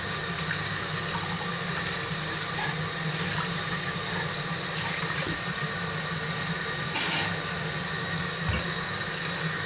Soundscapes > Indoors
A person is washing dishes in the kitchen. The following equipment was used: Audio-Technica AT2022 microphone, ZOOM F3 recorder.